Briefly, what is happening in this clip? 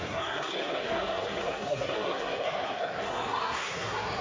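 Basketball dribbling and bouncing on a hardwood gym floor during a game, mixed with the voices of players and spectators, all echoing in a large hall.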